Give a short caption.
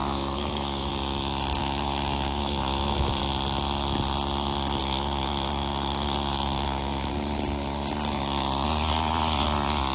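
Pneumatic needle scaler buzzing steadily as its needles hammer loose rust scale off a rusty axle differential housing.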